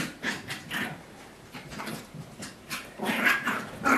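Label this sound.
puppy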